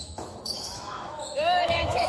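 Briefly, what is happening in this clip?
Basketball bouncing on a hardwood gym floor during play, amid indistinct shouts and voices from players and spectators.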